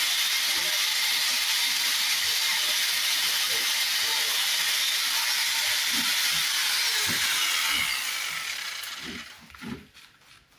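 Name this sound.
angle grinder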